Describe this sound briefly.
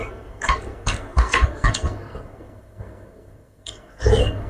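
Eating sounds: fingers mixing rice and curry on a steel plate, with chewing, heard as irregular wet clicks and smacks.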